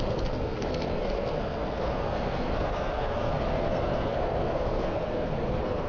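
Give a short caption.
Bobsleigh running at speed down an ice track: a loud, steady rumbling rush of the runners on the ice, which swells and eases slightly but never stops.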